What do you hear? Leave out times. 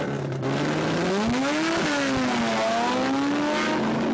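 Mazda RX-7's rotary engine at full throttle as the car launches down a drag strip.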